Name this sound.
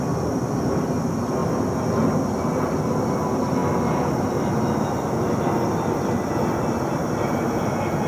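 train horn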